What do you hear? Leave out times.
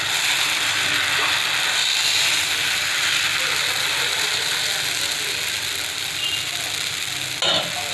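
Sizzling on a hot iron dosa tawa.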